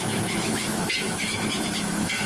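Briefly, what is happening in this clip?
Fried rice with squid pieces sizzling in a hot steel wok, with a metal spatula repeatedly scraping and knocking against the pan as it is stir-fried.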